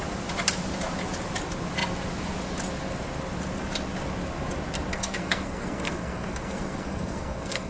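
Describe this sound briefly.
A Labrador's claws and paws clicking and knocking irregularly on the rungs of a wooden ladder as she climbs it, over a steady low mechanical hum.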